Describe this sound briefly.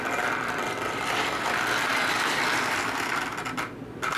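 Vintage Lionel electric toy train running on metal track: motor whirring and wheels clattering.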